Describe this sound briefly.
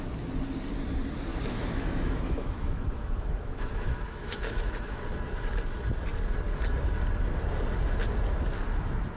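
Wind and road noise from riding a road bike over pavement, with a few light clicks.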